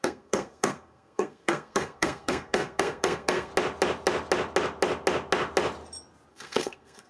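A small hammer tapping a steel punch that is driving the crankshaft bearing into a nitro RC engine's crankcase: a quick run of about two dozen light, even taps, settling into about five a second, then two more strikes near the end.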